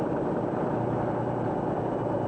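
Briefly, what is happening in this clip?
Cirrus SR22's six-cylinder piston engine and propeller running steadily.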